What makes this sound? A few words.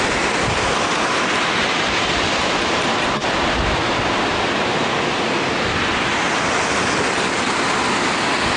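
waterfall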